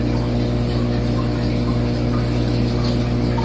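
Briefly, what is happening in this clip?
Steady low electric hum with a few faint ticks, from running aquarium equipment.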